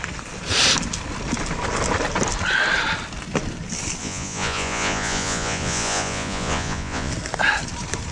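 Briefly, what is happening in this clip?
E-mountain bike riding downhill on a forest single trail: a continuous rattling of the bike and its tyres over dirt, roots and leaves.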